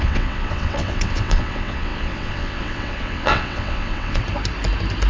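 Computer keyboard being typed on: scattered single keystrokes, with one louder key strike about three seconds in, over a low steady hum.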